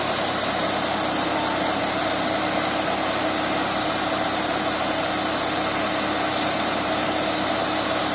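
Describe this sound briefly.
Tractor-mounted Godavari 24-inch Reverse Pomo air-blast sprayer running: a steady rush of air and mist from its fan over the even hum of the engine driving it.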